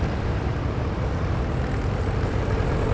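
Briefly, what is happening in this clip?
Vintage tractor engines running as the tractors drive past one after another, a steady low engine drone.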